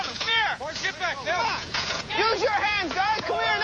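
Several people's voices calling out over one another, with pitch rising and falling in quick arcs; no words can be made out.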